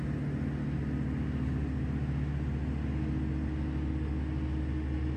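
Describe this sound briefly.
The engine of the tow vehicle hauling a catamaran on its hydraulic trailer up the ramp by a chain, running steadily with a low, even drone.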